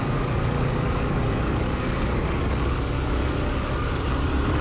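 Motorcycle riding at about 40 to 50 km/h, heard from the rider's position: a steady engine drone with wind and road noise.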